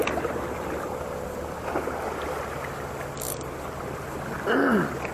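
Steady wind and sea-water noise at the shoreline, with a short, falling voice sound a little before the end.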